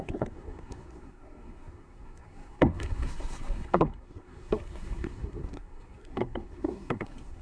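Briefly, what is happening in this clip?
Wind buffeting the microphone as a low rumble, with scattered knocks and clatter from handling a blue catfish held up on a metal fish gripper.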